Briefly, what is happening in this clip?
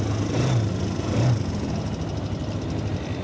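ATV (quad bike) engines running as a group of them rides along, the engine note rising and falling with the throttle.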